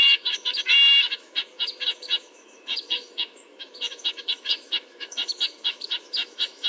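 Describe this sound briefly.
Red-breasted nuthatch calling: a long series of short, high, nasal tin-trumpet notes, louder single calls mixed with quick runs of softer notes.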